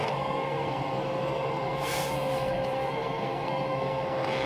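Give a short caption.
A solar kayak's electric drive motor running steadily under load with a constant whine. It is making strange noises, which the owner fears mean it is taking on water.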